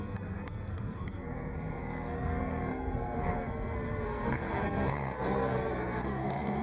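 Several NSU Quickly mopeds' small 49 cc two-stroke single-cylinder engines buzzing at full throttle while racing, their pitches rising and falling against each other. The sound grows louder over the second half as the riders come up close and pass.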